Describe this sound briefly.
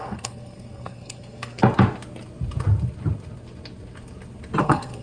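Clinks and knocks of a glass bowl and its lid being handled on a kitchen counter.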